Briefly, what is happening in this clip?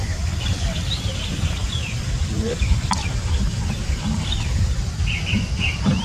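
Scattered short high chirps over a steady low rumble.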